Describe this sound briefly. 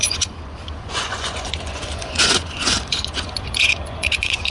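Irregular clicks, light knocks and rattles from an Ozito 36V lawn mower's plastic handle clamp levers and handle parts, worked by hand as the quick-release levers are flipped and snapped shut.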